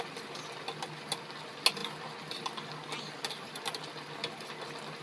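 A metal spoon clinking and tapping against a stainless steel pot as vegetables in broth are moved about: about a dozen light, irregular clicks, the sharpest about one and a half seconds in, over a steady low hum.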